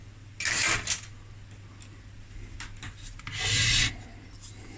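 Soft rubbing and scraping of thin sheet metal as an oscilloscope's side cover is slid off its chassis, with a few light clicks. There is a short scrape about a second in and a longer one near four seconds in.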